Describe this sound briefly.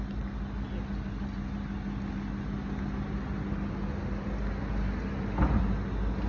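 An engine idling steadily, a constant low hum.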